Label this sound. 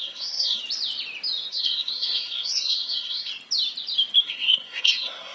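white-eye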